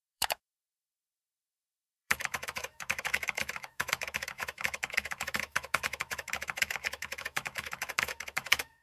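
Rapid typing on a computer keyboard: a dense run of keystrokes lasting about six and a half seconds, after a single short click about half a second in.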